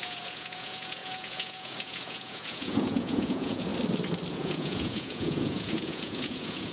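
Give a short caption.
Steady heavy rain falling on trees.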